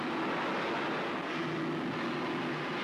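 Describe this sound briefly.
Loud, dense shipyard work noise: heavy industrial machinery with a steady hum running through it and a few sharp knocks.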